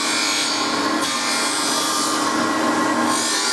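Surface grinder's abrasive wheel grinding a metal workpiece, with sparks flying, as a steady hissing grind over the hum of the machine. The table carries the work back and forth under the wheel, and the grinding noise shifts about a second in and again near the end.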